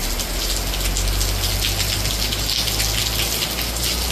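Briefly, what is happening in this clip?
Rain falling steadily and slowly getting heavier.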